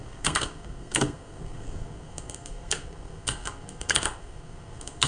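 Typing on a computer keyboard: irregular keystrokes, some in short quick runs with pauses between.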